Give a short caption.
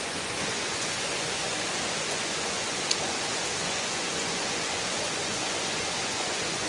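Steady rain falling on trees and grass, an even hiss that holds at one level throughout.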